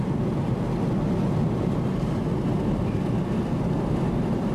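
Steady road and engine noise inside a vehicle's cabin while cruising on a highway: an even low rumble that holds without change.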